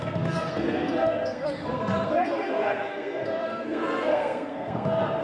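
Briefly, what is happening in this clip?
Basketball bouncing on a gym floor during game play, with players and spectators talking throughout.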